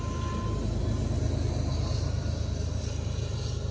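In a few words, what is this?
freight train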